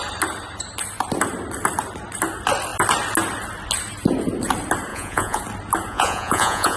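Table tennis rally: the ball clicks off the rackets and the table in a quick, even back-and-forth, about three hits a second. The coach is blocking heavy topspin on the backhand, meeting the ball early on its way up.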